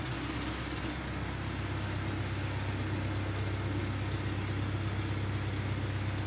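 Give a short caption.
Diesel engine of a Hydra pick-and-carry crane running under load as it lowers a tipper's hydraulic jack.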